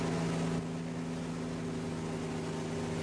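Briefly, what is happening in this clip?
Towboat engine running steadily at speed, a constant hum over the rushing water of its wake.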